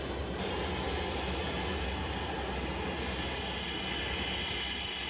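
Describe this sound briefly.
Dassault Falcon 2000LX business jet's twin Pratt & Whitney Canada PW308C turbofans running at taxi power.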